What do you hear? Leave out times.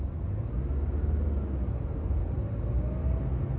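Steady low engine and road rumble inside a car's cabin, driving slowly in traffic.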